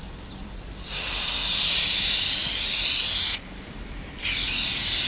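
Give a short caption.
Aerosol silicone spray hissing in three bursts.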